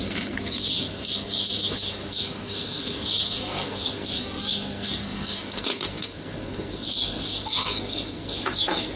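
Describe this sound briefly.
Rag being rubbed and wiped over the steel mould cells and cores of a cinder-block machine, greasing them with diesel fuel before moulding. The swishing comes in strokes, with a few sharp clinks against the metal, over a constant high chirping and a steady low hum.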